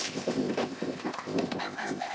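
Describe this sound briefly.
Skateboard wheels rolling on concrete with repeated sharp clacks and slaps of the board popping and landing, among people's voices.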